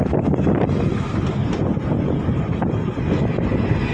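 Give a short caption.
Road traffic running steadily.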